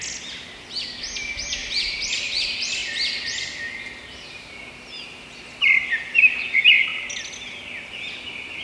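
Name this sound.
bird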